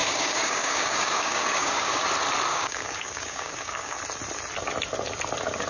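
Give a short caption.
Hot used cooking oil sizzling and bubbling in a pot as it is cleaned with water and cornstarch.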